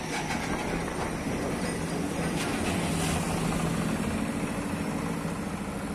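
A heavily loaded multi-axle trailer rolls slowly past on its many tyres, a dense steady rumble of road traffic, with a steady low diesel engine hum.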